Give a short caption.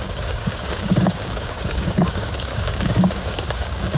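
Steady rain on a tent.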